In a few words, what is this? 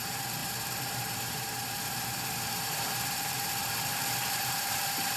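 drone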